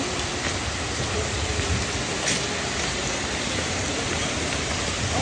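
Steady rain falling on wet paving stones, an even hiss with a faint tick about two seconds in.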